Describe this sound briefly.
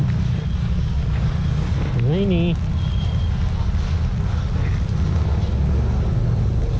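Street traffic noise with a steady heavy low rumble.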